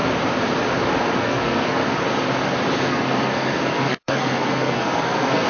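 Hydraulic power unit of a scrap metal baler running steadily, an even mechanical rush with a low hum. The sound cuts out for an instant a little past three and a half seconds in.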